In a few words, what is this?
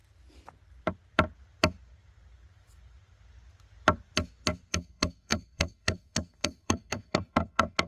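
strikes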